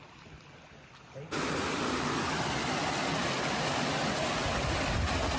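Shallow stream running over rocks: a steady rush of water that cuts in abruptly about one and a half seconds in, after a faint, near-quiet start.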